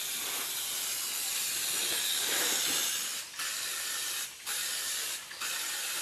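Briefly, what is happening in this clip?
Aerosol rattle can spraying automotive base coat paint.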